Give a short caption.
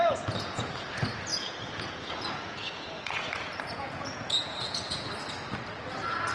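A basketball bouncing and dribbling on a hardwood gym floor during a game, in a short sharp beat of knocks.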